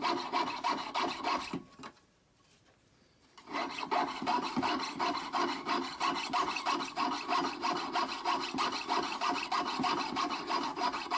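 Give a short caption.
Jeweler's saw blade cutting through a metal fork in quick back-and-forth rasping strokes, the blade freshly waxed as it goes into a turn.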